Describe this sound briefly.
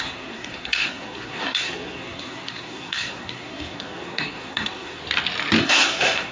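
Hard plastic parts of a transforming toy car clicking and snapping as they are folded and handled: a string of sharp, irregular clicks.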